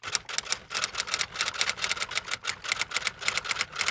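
Typewriter keys clacking in a fast, uneven run of strikes, about eight a second, starting a moment in.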